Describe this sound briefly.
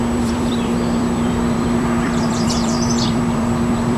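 Steady outdoor hum with a low rumble underneath, and birds chirping now and then.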